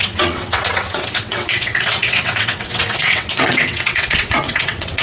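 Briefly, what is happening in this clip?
Tempering spices (phutana) crackling and popping in hot oil in an aluminium kadai, a dense run of small irregular pops, with a metal spatula stirring and scraping against the pan.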